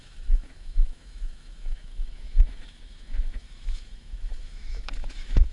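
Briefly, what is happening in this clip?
Wading through a muddy creek: water splashing and sloshing around the legs, with steps in mud, over irregular low thumps of wind and movement on a body-worn camera's microphone.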